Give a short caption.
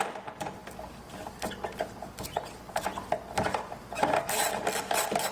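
Rapid mechanical clicking and rattling of tools working the fasteners and fittings on top of an aluminium car fuel tank. It comes in two long runs with a short lull between them.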